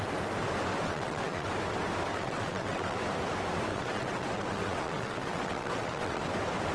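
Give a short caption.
A steady, even rushing noise like running water, with no rhythm or separate sounds in it.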